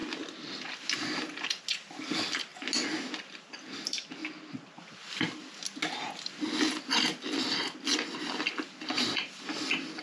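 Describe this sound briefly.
Close-miked mouth sounds of a man biting and chewing fresh fruit slices: dense, irregular clicks and smacks all through.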